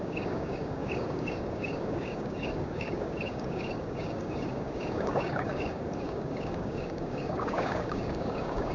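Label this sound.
fishing reel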